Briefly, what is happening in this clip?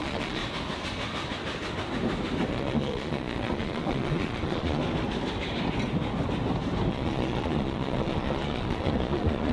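Narrow-gauge passenger train rolling steadily past, its coach wheels clattering over the rail joints.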